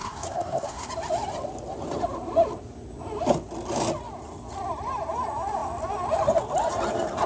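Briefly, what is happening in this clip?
Small electric motor of a radio-controlled rock-crawler truck whining as it drives over dirt, its pitch rising and falling with the throttle in quick swoops and growing louder as it comes closer.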